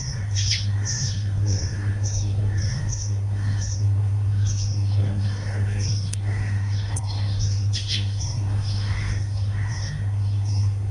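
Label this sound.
bird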